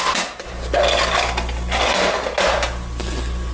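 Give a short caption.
Scattered metal clinks and clicks as steel drill bits and a chuck key are handled and set down among other tools.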